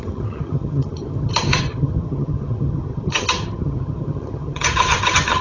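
Ceiling fan pull-chain switch being clicked: a couple of sharp clicks about one and a half seconds in, another pair a little after three seconds, then a quick run of about half a dozen clicks near the end, over a low rumble.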